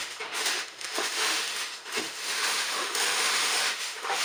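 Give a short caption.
Clear plastic bag crinkling and rustling in irregular crackles as hands pull it off a boxed RC car.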